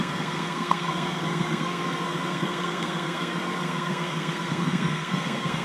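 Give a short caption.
Steady drone of ship's machinery and ventilation heard inside an engine control room: an even hiss with a few constant hum tones running through it.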